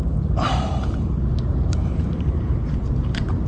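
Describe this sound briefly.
Small clicks and scrapes from a grunt being held and unhooked by hand, over a steady low rumble.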